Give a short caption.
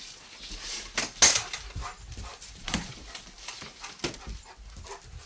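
A dog making soft whimpering and panting sounds, with several sharp clicks and knocks scattered through.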